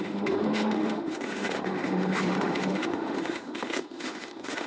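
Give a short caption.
Crafting materials being handled and worked by hand.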